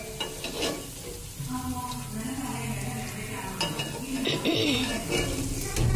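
Oil sizzling in an unniyappam pan as fried morappam balls are scooped out with a metal spoon and a wire-mesh strainer. A few sharp metal clinks and scrapes of spoon and strainer against the pan, the loudest about four and a half seconds in.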